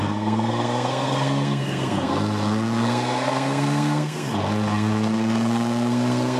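Cummins 5.9 L common-rail turbo-diesel inline-six in a 2006 Dodge Ram, exhausting through a single uni stack, pulling hard under acceleration and heard from inside the cab. The engine note climbs, drops at a gear shift about one and a half seconds in, climbs again, drops at a second shift about four seconds in, then climbs once more.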